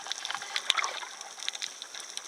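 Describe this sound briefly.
Underwater ambience picked up by a submerged camera: a steady hiss full of small crackles and clicks, with a faint steady tone that comes and goes.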